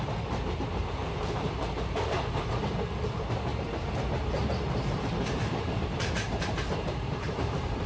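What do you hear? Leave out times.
Passenger train running along the track, heard from the carriage window.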